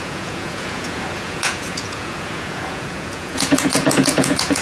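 Trigger switch of an old Bosch electric impact driver, out of the tool, clicked once, then snapped on and off rapidly, about eight clicks a second, near the end. The contacts are being worked open and closed while wet with contact cleaner, to scrub off corrosion that makes the tool cut out.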